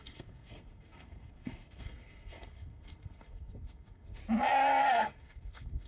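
A black-faced lamb bleats once, a single loud call of under a second about three-quarters of the way in.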